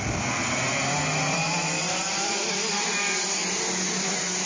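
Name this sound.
kart engines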